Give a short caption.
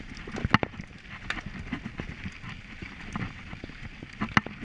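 Mountain bike ridden over rough dirt and rock singletrack: a steady rush of tyres on the ground, broken by frequent irregular rattles and knocks as the bike and its handlebar-mounted camera are jolted over bumps.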